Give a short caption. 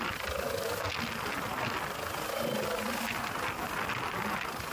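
Din of a large outdoor crowd: many voices talking and shouting at once.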